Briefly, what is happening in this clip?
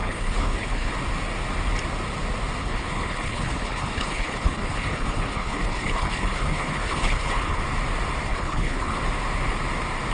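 Steady wash of river water around a kayak hull, with a few brief small knocks.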